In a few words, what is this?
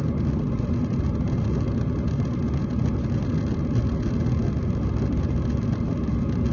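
airliner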